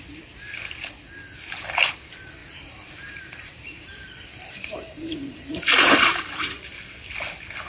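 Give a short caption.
Scattered splashes and sloshing of pond water as a cast net is drawn out of the water by hand.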